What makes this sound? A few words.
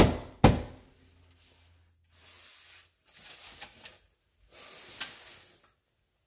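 metal knocking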